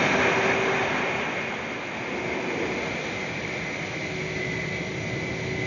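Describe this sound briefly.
Aircraft engines running on the airport tarmac: a steady rushing with a faint high whine.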